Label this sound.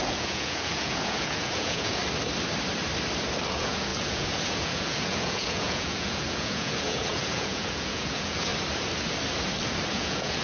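knocks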